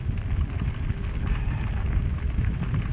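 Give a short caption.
Wind buffeting the microphone of a camera on a moving mountain bike, over a steady crunching and crackling of tyres rolling across a gravel dirt road.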